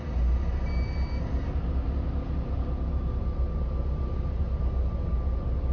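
Steady low hum of a narrow-gauge Yokkaichi Asunarou Railway railcar's interior, with a faint steady whine over it and a short high beep about half a second in.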